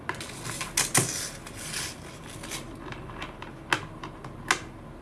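Small clicks and rustles of pearl earrings with metal fittings and their paper and plastic packaging being handled on a table. Two sharp clicks come near the end as pieces are set down.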